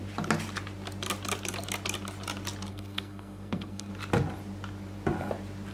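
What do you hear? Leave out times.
Hand-sanding a stainless steel knife blade with sandpaper wrapped around a block.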